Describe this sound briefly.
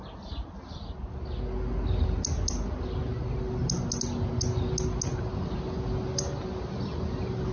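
Small garden birds chirping, a quiet run of short, high notes repeated over and over. Later the chirping gives way to a low rumble with a few sharp clicks.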